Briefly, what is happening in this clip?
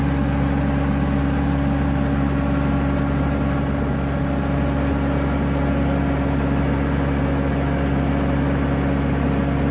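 The diesel engine of a Tamrock Ranger 500 hydraulic crawler drill rig running steadily at a constant speed.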